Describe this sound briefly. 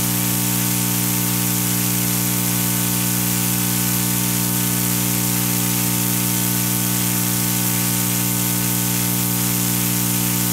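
Steady electrical hum, a mains-type buzz with many even overtones, under a constant hiss. It is the recording's own background noise and does not change.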